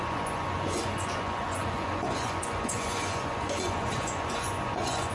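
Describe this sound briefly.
Silicone spatula scraping and knocking against a nonstick kadai in irregular strokes while oil with caramelising sugar sizzles, with a steady tone underneath.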